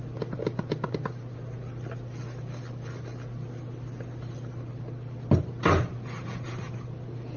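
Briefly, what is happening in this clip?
Handling noises from unboxing a monitor light bar and its remote: scraping and rustling of the box and parts.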